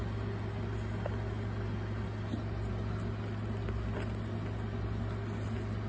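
Steady low machine hum, with a few faint scratches of fingers digging through damp soil.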